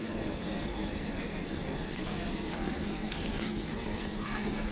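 Night chorus of crickets: a continuous high, shrill trill with a second, slightly lower insect call pulsing over it. A single sharp click sounds near the end.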